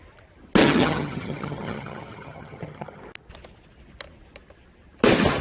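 Consumer artillery shells fired from a mortar tube: a loud boom about half a second in that fades out over a couple of seconds, a few small cracks, then another boom about five seconds in as a shell breaks.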